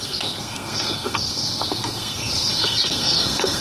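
Birds chirping in the background, with a few light clicks of something being handled.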